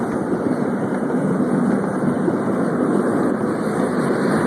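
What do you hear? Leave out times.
Ride-on miniature steam locomotive running along the track, heard from the car right behind it: a steady, dense mix of exhaust and running noise.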